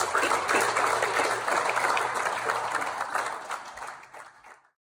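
Audience applauding: dense, many-handed clapping that fades out near the end.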